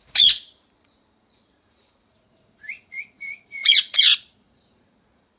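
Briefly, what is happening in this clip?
Rose-ringed parakeet calling.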